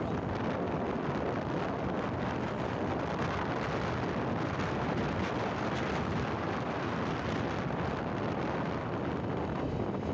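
Wind rushing over the microphone of a moving vehicle, mixed with its road noise: a steady, even rush with no distinct events.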